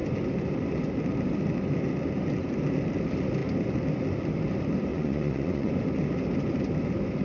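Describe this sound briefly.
Jet airliner engines and rolling noise heard inside the cabin as the plane moves along the runway: a loud, steady low noise with a faint steady whine above it.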